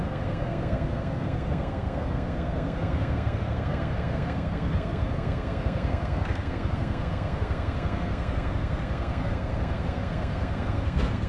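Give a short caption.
Samosas deep-frying in a large iron kadai of hot oil: a steady sizzling and bubbling over a low rumble. A light knock.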